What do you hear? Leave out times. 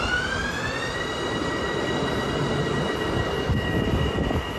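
Long Island Rail Road M7 electric train accelerating.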